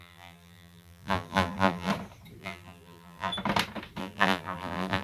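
Plastic front cover panel of a Balmuda AirEngine air purifier being fitted and pressed into place: a series of plastic knocks and clicks. There is a short cluster a little over a second in, then a denser run from about three and a half seconds until shortly before the end.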